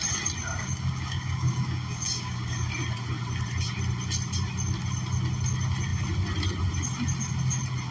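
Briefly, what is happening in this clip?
Cabin sound of a New Flyer XN40 city bus under way, its Cummins Westport L9N natural-gas engine and Allison transmission giving a steady low hum.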